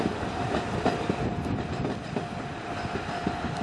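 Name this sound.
level crossing bell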